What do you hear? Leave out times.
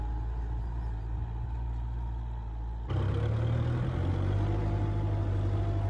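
Kubota MU4501 tractor's four-cylinder diesel engine running steadily as the tractor pulls an implement across tilled ground.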